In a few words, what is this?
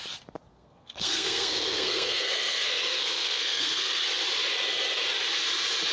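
vacuum cleaner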